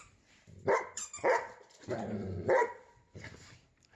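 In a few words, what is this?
dog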